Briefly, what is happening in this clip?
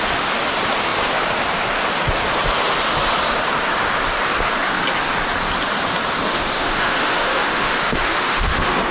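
Steady rush of a large waterfall close by.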